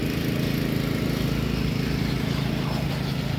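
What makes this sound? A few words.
gushing water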